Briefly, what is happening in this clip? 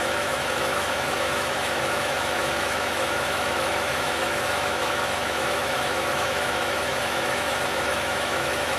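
16mm film projector running: a steady mechanical whirr with hiss and a low hum.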